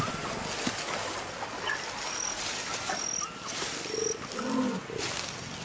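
A jaguar gives two faint low growls, the second near the end, over quiet wild ambience with a few short high bird chirps.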